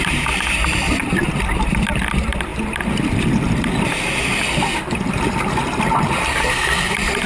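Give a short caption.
A scuba regulator breathing underwater.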